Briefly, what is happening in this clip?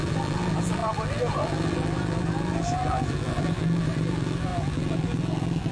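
Small motorcycle engine idling steadily, with people talking faintly in the background.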